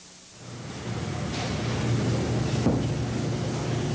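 Bakery workroom background noise: a steady low machine hum and rumble fades in about half a second in and holds, with one short knock near three seconds.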